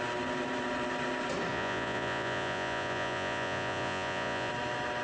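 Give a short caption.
Electric drive motor and gearing of a P&H WP12 welding positioner running steadily as it moves the table, a steady mechanical whine with several held tones.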